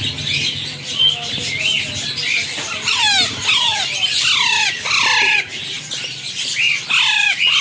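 Alexandrine parakeet chicks squawking: a run of short, harsh calls that each fall in pitch. The calls are thickest a few seconds in and come again near the end.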